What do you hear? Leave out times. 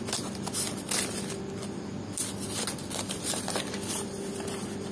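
Small scissors snipping folded strips of dyed lontar palm leaf (ental), irregular sharp snips with rustling of the stiff leaf as it is handled.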